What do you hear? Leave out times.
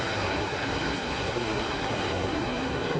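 A steady, loud rushing noise with faint held tones in it, even throughout and stopping just before speech resumes.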